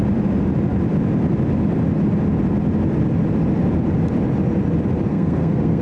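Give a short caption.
Steady cabin noise inside an Airbus A320-200 on final approach: a low, even drone of engines and airflow with a faint steady hum.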